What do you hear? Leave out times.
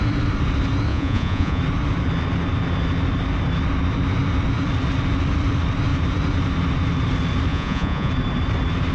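Multirotor drone's electric motors and propellers humming steadily in flight, heard from the camera on board, with a higher whine over the hum and a dense low rumble beneath.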